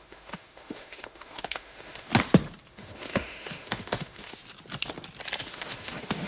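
Irregular knocks, clunks and rustling of objects being handled and packed into a case, the loudest knock about two and a half seconds in.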